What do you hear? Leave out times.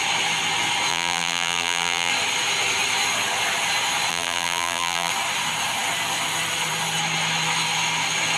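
Vertical band saw ripping a red meranti plank lengthwise: a steady, even run of blade-through-wood noise over the machine's hum.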